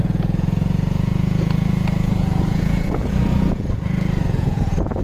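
Motorcycle engine running steadily as the bike rides along, heard up close from the seat behind the rider.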